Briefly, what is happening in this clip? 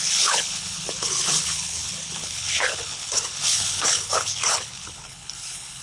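A steel spoon stirring and scraping flat beans and tomatoes through fried masala in a metal kadhai, the curry sizzling in the oil.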